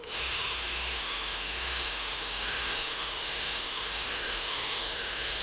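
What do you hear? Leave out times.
Power sander running steadily as it sands body filler on a car panel.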